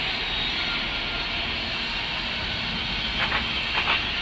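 City bus driving around a roundabout, its engine running steadily amid street traffic, with a few short sharp high sounds near the end.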